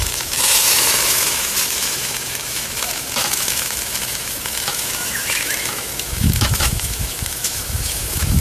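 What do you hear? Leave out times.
Thin slices of wagyu tri-tip sizzling on a wire-mesh yakiniku grill.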